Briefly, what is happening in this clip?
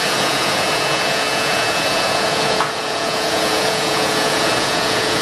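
Shop Vac 16L wet/dry vacuum cleaner running steadily: an even rush of air from its motor with a steady whine.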